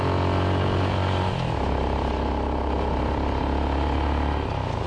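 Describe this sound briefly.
Motorcycle engine running steadily under way.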